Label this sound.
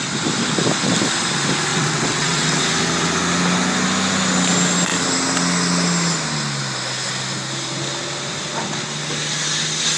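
fire engine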